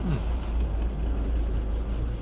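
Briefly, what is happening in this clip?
Strong wind gusting against a tent trailer's canvas.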